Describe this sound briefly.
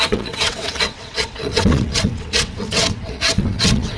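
8-inch straight drawknife shaving bark off a wooden fence post in quick repeated strokes: a rasping scrape of steel blade on wood.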